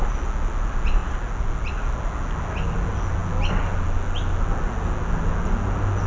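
A bird chirping repeatedly outdoors, short high calls about once a second, over a low rumble.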